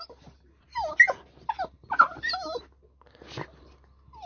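Small dog whining in a series of short, high, wavering whines, the last one sliding down in pitch near the end. Her owner takes it for eagerness to have the cased gun taken out and go hunting.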